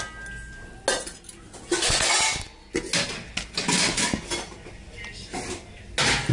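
Stainless steel pot clanking as it is handled and set down on an induction cooktop's glass top: several sharp metal knocks and clanks, one after another.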